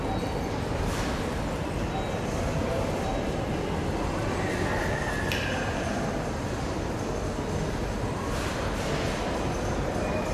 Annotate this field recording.
the city, the country & me: february 18, 2012